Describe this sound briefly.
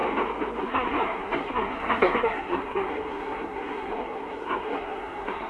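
RTM tram running along its track, its wheels clattering irregularly over rail joints and points over a steady rolling rumble.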